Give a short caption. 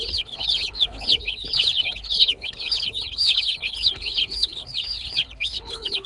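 A flock of baby chicks peeping without pause, many high, falling peeps overlapping.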